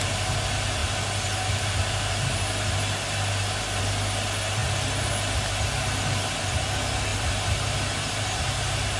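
Steady hiss with a low hum underneath from the Märklin 16051 model steam engine's fired boiler, heating and close to coming up to boil.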